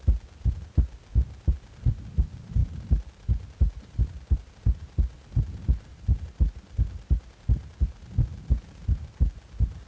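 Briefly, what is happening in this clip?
Human heartbeat: a steady, regular series of low, dull thumps.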